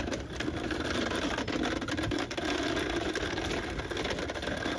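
Small plastic wheels of a Henry vacuum cleaner rolling over a rough lakeside path as it is pulled along, a continuous rattling rumble full of small clicks, starting with a sharp knock.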